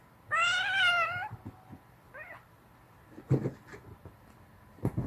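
Oriental kitten giving one loud, wavering meow about half a second in, then a short faint squeak, while play-wrestling with another kitten. Soft knocks and rustles of the bedding come in the second half.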